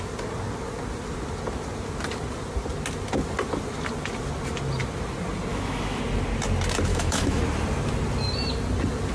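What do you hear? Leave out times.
Honeybees buzzing in a steady, dense hum around an open hive, broken by occasional sharp clicks and knocks.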